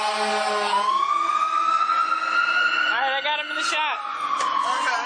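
Emergency vehicle siren wailing: one pitched tone slides slowly down, climbs again from about half a second in, then falls once more. Voices cut in briefly over it about three and a half seconds in.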